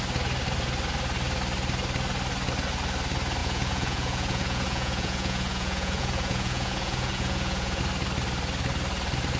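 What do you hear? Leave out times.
Band sawmill running steadily while its blade cuts lengthwise through a large albasia log: a continuous mechanical drone with a constant cutting hiss.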